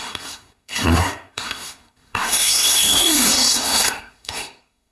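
Chalk scraping on a blackboard while drawing: a run of short strokes and one long stroke of about two seconds in the middle, which squeaks with a high wavering tone.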